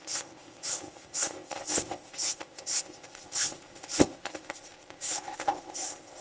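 550 paracord being pulled hand over hand through a bracelet buckle clip to even out its two ends: a run of short swishes, about two a second, with a sharper knock a little past the middle.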